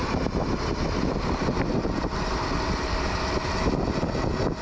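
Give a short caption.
Wind rushing over the microphone and road noise from a Super 73 electric bike riding along steadily. A faint whine drifts slightly in pitch underneath.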